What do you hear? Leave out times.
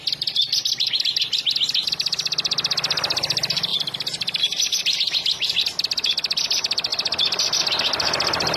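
Bar-winged prinia (ciblek) singing: long runs of rapid, high-pitched chirping notes, broken by short pauses.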